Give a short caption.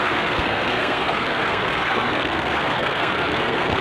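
Four-wheeler engine running as it rides along.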